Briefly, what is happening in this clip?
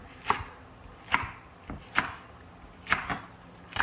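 Kitchen knife chopping food on a cutting board.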